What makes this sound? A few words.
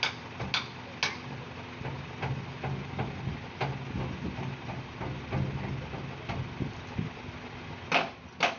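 hammer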